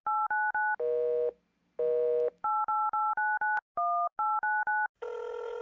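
Touch-tone telephone keypad dialing: quick runs of two-tone DTMF beeps, broken by two short buzzy tones about half a second in, then more beeps and a steady telephone line tone from about five seconds in.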